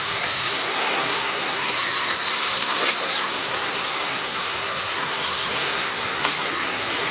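Water from a garden hose spraying and splashing onto an elephant and the wet ground: a steady hiss of running water.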